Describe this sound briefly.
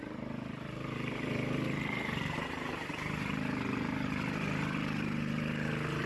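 Walk-behind petrol lawn mower engine running steadily under load as it cuts grass.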